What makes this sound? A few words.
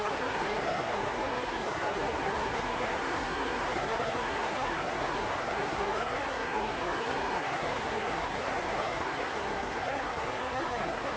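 noise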